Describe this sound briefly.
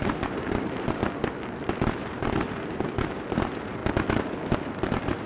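Aerial fireworks shells bursting in a dense, continuous barrage.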